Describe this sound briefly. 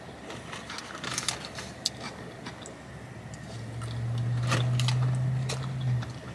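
A person chewing food close to the microphone: quiet wet chewing with scattered soft crunches and mouth clicks.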